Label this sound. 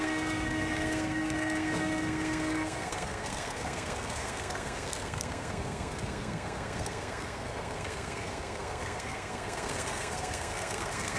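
ship horn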